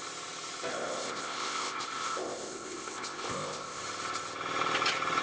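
Gravity-feed air spray gun hissing steadily as it sprays finish onto wooden drawer boxes.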